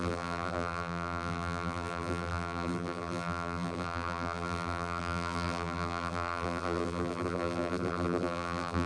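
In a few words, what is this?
tractor engine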